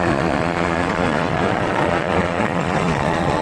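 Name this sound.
vehicle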